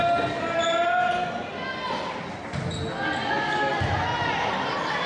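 Volleyball served and then passed in a gymnasium: two dull ball hits, about a second and a half apart near the middle, heard under the voices of spectators.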